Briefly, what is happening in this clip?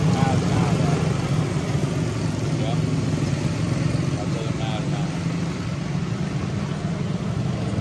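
A pack of quarter midget race cars running their small Honda engines at racing speed, a steady buzzing drone.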